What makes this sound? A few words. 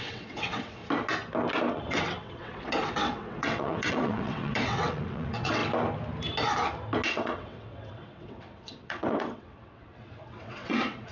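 spoon and pan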